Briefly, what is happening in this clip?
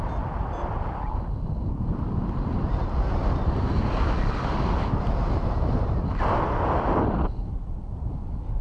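Wind buffeting the microphone of a camera on a paraglider pilot in flight: a loud, steady rushing.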